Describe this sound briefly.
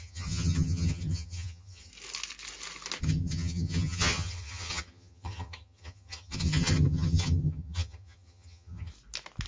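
Plastic packaging crinkling and rustling as it is handled.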